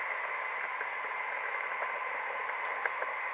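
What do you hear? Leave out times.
H0-scale model train running past on the layout track.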